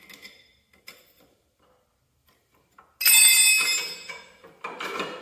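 Steel wrenches clinking against a hydraulic fitting and frame. About three seconds in comes a loud metal clang that rings for about a second, followed by more clinks.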